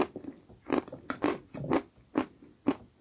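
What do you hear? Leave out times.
Close-up crunching of a dry chunk of white edible chalk being bitten and chewed.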